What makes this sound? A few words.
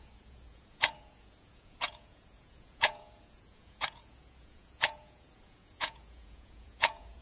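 ticking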